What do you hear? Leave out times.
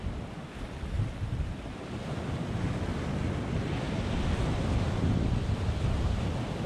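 Sea surf breaking and washing up a pebble beach, with wind on the microphone.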